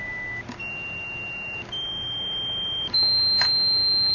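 A small speaker driven by a Tenma audio generator's sync (TTL) output, giving a steady test tone that steps up in pitch about once a second as the frequency dial is clicked round, five pitches in all. There are brief clicks at some of the steps.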